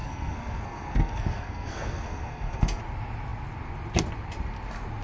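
Three sharp knocks, about a second and a half apart, from handling the RV's exterior storage compartment doors and latches, over a steady low hum.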